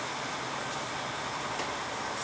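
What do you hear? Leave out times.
KiHa 40 diesel railcar creeping into a station platform, its diesel engine running steadily under the noise of the train rolling along the track.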